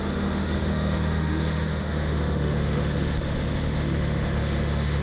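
Tatra 813 8x8 trial truck's diesel engine running hard and steady under load as the truck climbs a steep dirt slope.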